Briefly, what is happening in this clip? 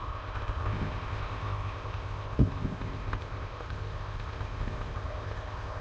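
Motorcycle engine running steadily, with a few short clicks.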